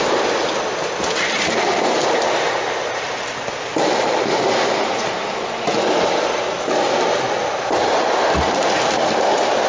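Steady echoing background noise under an indoor soft tennis court dome, with several sharp separate pops of soft-tennis balls struck or bouncing on nearby courts and one dull thud near the end.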